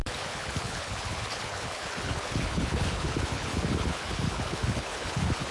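Shallow creek running over gravel and stones: a steady rush of flowing water with low burbling. It follows a loud low rumble that cuts off a fraction of half a second in.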